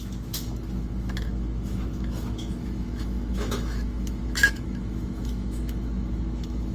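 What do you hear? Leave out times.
Small clicks and taps of handling on a workbench.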